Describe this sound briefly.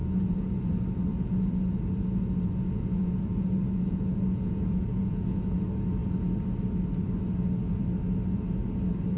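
Steady cabin drone of an Airbus A320neo taxiing, its CFM LEAP-1A engines at low taxi thrust, with a strong, even low hum.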